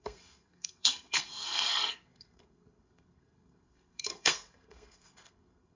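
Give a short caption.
A string of sharp clicks and snips.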